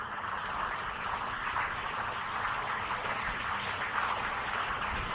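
Steady background hiss with a faint low hum and no distinct events.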